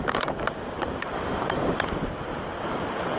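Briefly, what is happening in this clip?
Steady wind noise on the microphone over a choppy lake.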